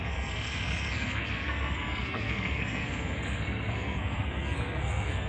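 ALCO RSD-16 diesel-electric locomotive approaching with a loaded freight train, its V16 diesel engine a steady low rumble.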